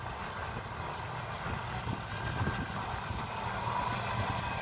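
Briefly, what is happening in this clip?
New Holland T7 tractor pulling an Oxbo hay merger through windrows of cut hay, engine and merger running steadily under load.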